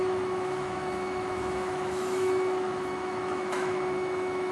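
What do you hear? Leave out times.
Vacuum cleaner motor running with a steady hum and rush of suction through the hose held against a cat's fur, with a couple of faint clicks.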